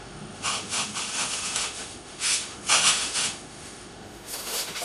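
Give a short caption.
Craft knife scoring and cutting into foil-faced insulation foam board.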